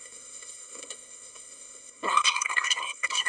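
Potato filling being stirred with a spatula in a frying pan, with a low sizzle and a few scrapes. About two seconds in, a loud, high-pitched wavering call cuts across for just over a second.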